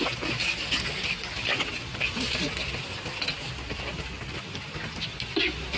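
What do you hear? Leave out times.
Scattered sharp clicks and small rustles over a faint steady hiss: a young macaque handling and biting into a piece of fruit.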